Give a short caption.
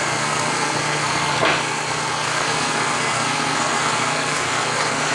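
Wood-Mizer LT15 bandsaw mill's gasoline engine running steadily.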